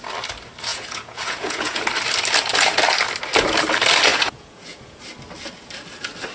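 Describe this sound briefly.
Knife slicing through partially frozen venison roast on a cutting board.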